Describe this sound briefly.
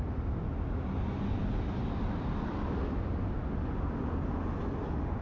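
Steady wind and road rumble from riding a Lectric XP e-bike along a road, with passing car traffic.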